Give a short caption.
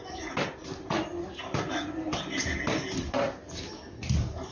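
Toilet roll being kept up with bare feet.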